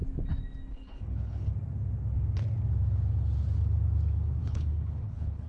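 A loud, low rumble that swells in about half a second in and holds for roughly four seconds before easing off, with a couple of sharp clicks over it.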